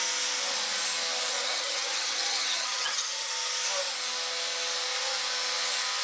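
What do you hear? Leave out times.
Angle grinder with a sanding disc running against a pine board.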